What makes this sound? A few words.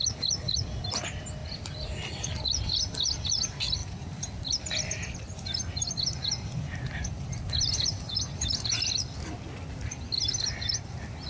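bird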